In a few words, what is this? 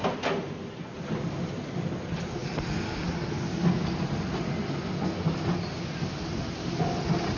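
amusement ride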